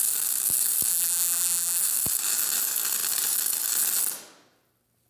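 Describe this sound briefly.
MIG welding arc running a vertical-down bead on steel plate.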